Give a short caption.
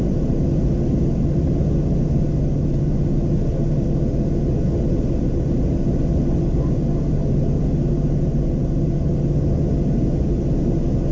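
Steady cabin rumble of a Boeing 737-700's CFM56-7B engines at low taxi power, heard from a seat over the wing, with a constant low hum.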